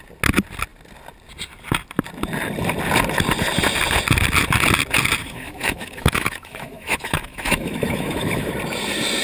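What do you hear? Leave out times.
A diver's breathing heard underwater through the camera housing.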